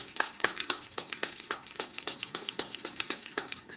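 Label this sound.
spray bottle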